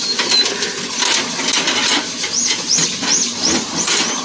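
A small bird chirping, five quick high chirps in a row, each rising then falling, about halfway through. Several sharp clicks and knocks, louder than the chirps, come before and after them.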